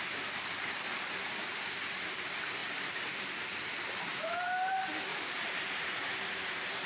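Steady rushing and splashing of water churned by a mass of Nile tilapia thrashing as a seine net is drawn through them. A brief call, rising slightly in pitch, cuts in about two-thirds of the way through.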